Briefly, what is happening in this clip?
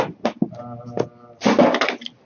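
Sharp clicks and knocks of a The Cup hockey card tin being opened and handled: its lid lifted off and the box set down.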